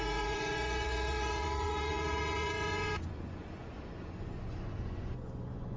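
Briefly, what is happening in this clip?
Road traffic.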